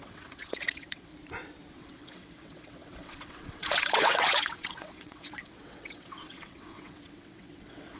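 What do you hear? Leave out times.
Lake water splashing and sloshing against a camera as it dips in and out at the surface.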